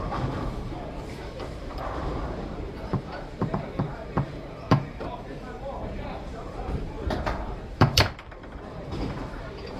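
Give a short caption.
Foosball in play: irregular sharp clacks and knocks of the ball striking the plastic men and table walls and of rods banging.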